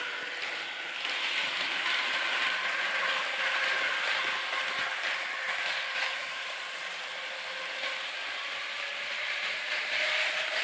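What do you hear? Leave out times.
Märklin 7778 H0-scale model of the DB class 403 electric rail car running around its track.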